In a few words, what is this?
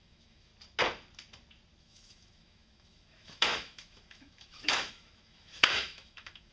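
rabbit toy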